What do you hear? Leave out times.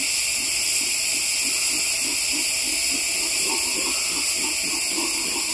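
Venezuelan red howler monkeys roaring.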